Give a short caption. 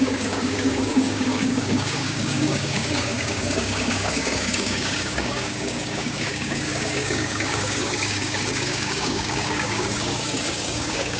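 Water running steadily down an artificial rock waterfall into a stone basin.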